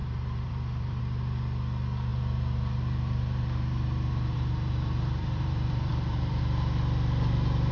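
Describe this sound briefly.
ATV engine running while the four-wheeler plows snow with a front blade.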